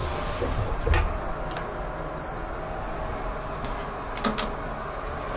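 Elevator key-card reader giving one short high beep as a card is held to it, with a few sharp clicks before and after over a steady low elevator hum.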